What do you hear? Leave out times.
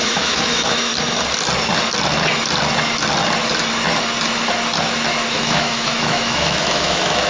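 Katomo electric hand mixer running steadily with a motor hum, its beaters whisking mayonnaise and clattering against the glass bowl.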